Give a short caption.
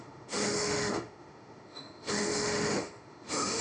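Industrial sewing machine stitching through two layers of fabric, the blouse's lining and main cloth, in about seven short runs, mostly in pairs.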